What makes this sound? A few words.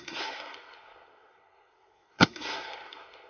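revolver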